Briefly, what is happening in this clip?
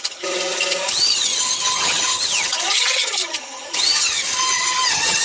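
Angle grinder cutting through steel motorcycle frame tubes: a high motor whine that sags in pitch each time the disc bites into the metal and climbs back as it frees, in several short passes broken by abrupt cuts.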